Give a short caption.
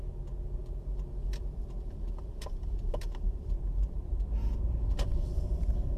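Car cabin noise while driving: a steady low rumble of engine and tyres, heard from inside the car.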